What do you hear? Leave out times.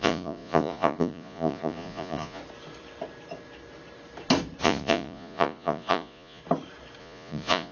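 Hammer tapping on a wooden workpiece: sharp knocks come in bursts of several quick blows, with short pauses between bursts.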